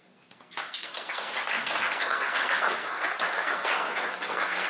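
Audience applauding, starting after a short pause about a second in, swelling quickly, then holding steady.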